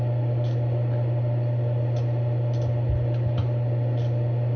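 A handful of light computer-mouse clicks, spaced unevenly over a few seconds, over a steady low hum.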